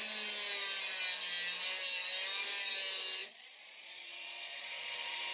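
Angle grinder with a cutoff wheel cutting through steel plate, a steady high-pitched screech. A little past halfway the cutting sound breaks off and gets quieter, then a whine rises slowly as the sound builds again.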